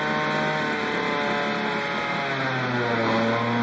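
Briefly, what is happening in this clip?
McCulloch MC49 80cc two-stroke kart racing engine running flat out on an inertia dyno.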